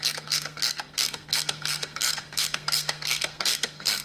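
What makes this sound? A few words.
ratchet wrench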